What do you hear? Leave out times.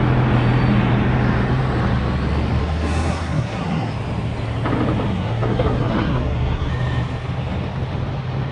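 EMD SD40-2 diesel locomotives of a short freight train running as the train pulls away, a low steady engine drone that shifts slightly in pitch a few times, over a rumble of the moving train.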